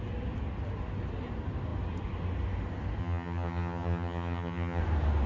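Road traffic on a busy city street: a steady rumble of passing cars that grows a little louder near the end, with faint voices of passers-by.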